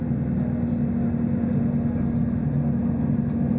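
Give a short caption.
Undersea-viewing boat's engine running with a steady low hum, heard from inside the boat's underwater viewing cabin.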